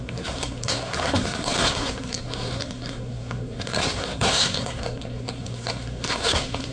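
A shipping package being torn open by hand: plastic or paper packaging crinkles and rustles on and off, with a few sharper crackles and rips along the way.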